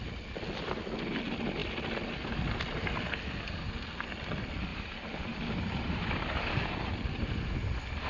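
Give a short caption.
Wind buffeting the camera microphone over the rumble and rattle of a mountain bike rolling down a dirt trail.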